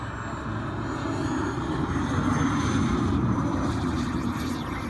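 Turbine engine of a radio-controlled F-104 Starfighter model jet flying low past the field. A rushing jet noise carries a high whine that slowly falls in pitch, loudest about halfway through, then fading.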